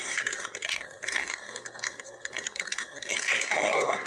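Wrapper of a 36-card Topps baseball card pack being torn and worked open by hand, with irregular crinkling and rustling and a louder rustle near the end.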